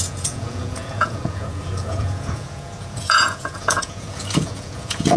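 Wooden kindling sticks clattering and knocking against a small metal tin as they are handled. There are a few separate sharp knocks and clinks, the loudest about three seconds in and another near the end.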